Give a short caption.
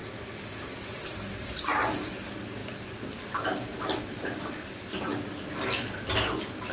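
Bath tap running steadily into a nearly full bathtub.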